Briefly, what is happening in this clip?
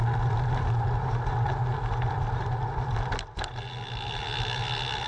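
Steady wind rush and tyre noise from a bicycle rolling along cracked asphalt, picked up by a GoPro on the bike, with a few knocks as the bike goes over bumps.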